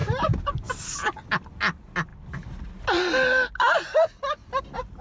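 Two men laughing hard in bursts, with a loud high-pitched cry of laughter about three seconds in.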